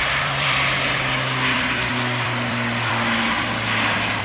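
Airbus A400M Atlas's four TP400 turboprop engines at high power as the aircraft flies low overhead: a loud, steady propeller drone with a low hum under a broad rushing noise.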